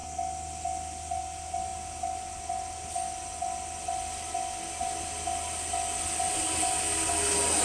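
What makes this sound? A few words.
train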